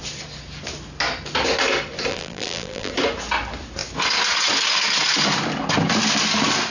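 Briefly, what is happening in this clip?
Yellow mop bucket and janitor's closet gear being handled: scattered knocks and clatter.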